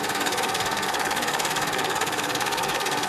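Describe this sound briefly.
Super 8 film projector running.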